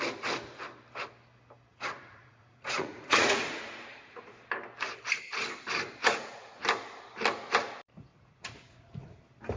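Cordless impact driver with a socket on an extension working door hinge bolts: a run of short, irregular sharp clicks and metallic knocks, with one louder ringing clank about three and a half seconds in.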